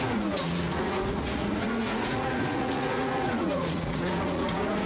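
Toyota Corolla rallycross car's engine heard from inside the cockpit, at high revs. The pitch drops as the driver lifts for a corner about half a second in, climbs back, drops again near four seconds and picks up once more near the end.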